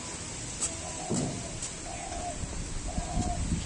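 Dry stalks and sticks being handled on the ground, knocking and crackling, with the loudest knock about one and a half seconds in.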